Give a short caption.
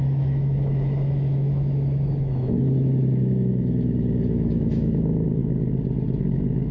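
Straight-piped Cat C15 inline-six diesel in a Peterbilt truck, running hard and steady, with its pitch shifting a couple of times.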